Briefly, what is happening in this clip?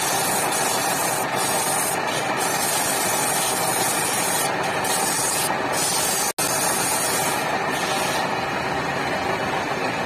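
A turning chisel cutting a spinning wooden sofa leg on a wood lathe.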